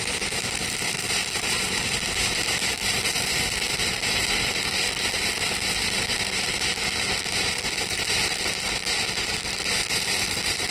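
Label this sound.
welding arc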